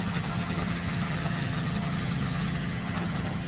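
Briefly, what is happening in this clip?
Engine of a customised early-1950s Chevrolet pickup hot rod with a large hood scoop, idling with a steady low rumble.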